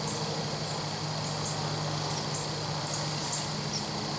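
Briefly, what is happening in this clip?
Evening field ambience: insects chirring steadily, with many short high chirps scattered through it. A low steady hum runs underneath for most of the time.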